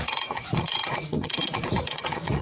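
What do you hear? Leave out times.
Socket ratchet wrench clicking in quick, uneven strokes as it works a nut at the brake master cylinder.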